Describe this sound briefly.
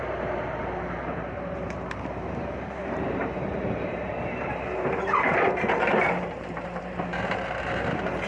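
Hyundai crawler excavator's diesel engine running steadily under load, with clatter and thuds of earth and stones spilling from its bucket as it digs and dumps.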